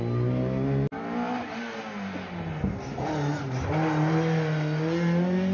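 Rally car engines at full throttle. One car's engine note is cut off abruptly about half a second in. A second rally car then comes off the throttle for a junction, its engine note dipping, and accelerates away with a steadily rising note.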